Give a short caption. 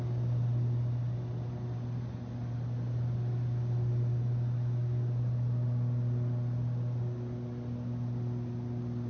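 Cabin sound of the Piper PA-31 Navajo's twin piston engines and propellers in flight.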